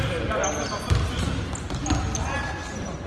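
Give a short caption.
Basketball game sounds in a large gym: a basketball bouncing on the hardwood court now and then amid players' and onlookers' voices calling out and chattering.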